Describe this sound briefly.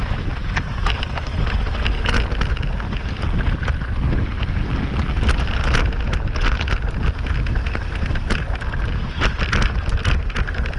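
Mountain bike riding downhill on dirt and gravel trails: wind rumbling on the microphone, with a constant patter of small knocks and rattles from the tyres on loose ground and the shaking bike.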